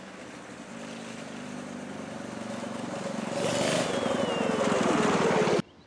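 Go-kart's small engine coming closer and growing louder, passing close by about three and a half seconds in with its pitch dropping as it goes past. The sound cuts off suddenly about five and a half seconds in.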